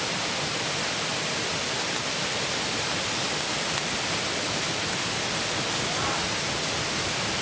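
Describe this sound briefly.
Steady, even hiss of outdoor background noise.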